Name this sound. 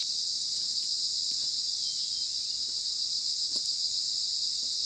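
insects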